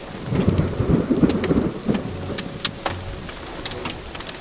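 Thunder from a supercell storm, a low rumble starting about half a second in and lasting around two seconds. Rain and scattered raindrops tick on a car's windshield throughout.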